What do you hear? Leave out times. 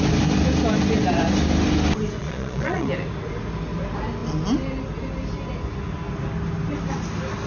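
Voices talking over a steady low hum.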